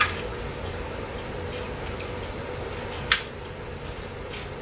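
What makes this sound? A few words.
metal parts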